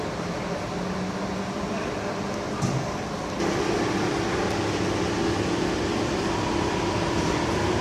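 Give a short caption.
Electric train in a railway station, its machinery giving a steady hum.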